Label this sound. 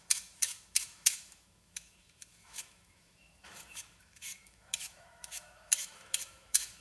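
vegetable peeler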